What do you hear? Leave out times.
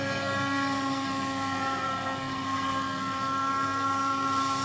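John Deere 8800i forage harvester chopping whole-crop rye: a steady heavy engine drone under load with several high whining tones from the chopping machinery, along with the tractor running alongside.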